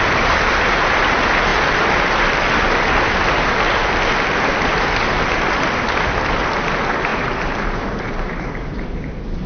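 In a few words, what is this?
applause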